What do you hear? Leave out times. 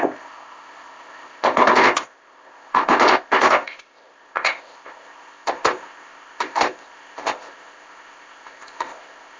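Irregular wooden knocks and clicks, a few loud ones among many lighter taps, as pine joint pieces are handled and fitted together and a hand chisel cuts and pries out small pieces of waste wood.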